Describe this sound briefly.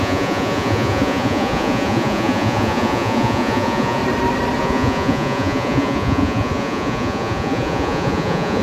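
Taiwan Railway electric locomotive E504, a Toshiba-built E500 class, starting a six-car push-pull train: its VVVF traction inverter whines in several tones that climb slowly in pitch as it gathers speed. Under the whine is a steady rumble of the motors and wheels, growing louder as the locomotive draws near.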